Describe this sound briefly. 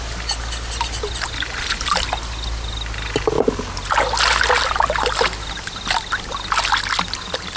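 Hands splashing and swishing a slab of raw pork belly in shallow stream water, with irregular splashes and trickles as the meat is washed.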